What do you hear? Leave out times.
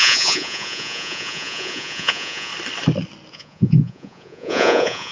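Vaper drawing on a Proto RTA rebuildable tank atomizer.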